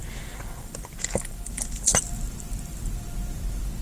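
A few faint, scattered clicks and ticks over a low hum, with one sharper click about two seconds in.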